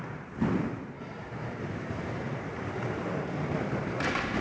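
Skateboard wheels rolling over a skatepark floor, a steady rumbling hiss, with a sharp knock of the board about half a second in and a louder clattering burst near the end.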